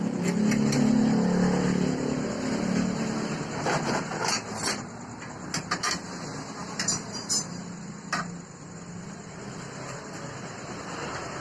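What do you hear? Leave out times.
Steel parts of a homemade drill stand clinking and knocking as they are handled and fitted together by hand, in irregular sharp taps.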